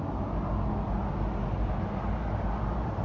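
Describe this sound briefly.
Steady outdoor background noise: a continuous rumble and hiss.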